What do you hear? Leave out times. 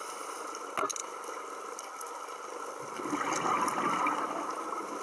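Underwater sound through a camera housing.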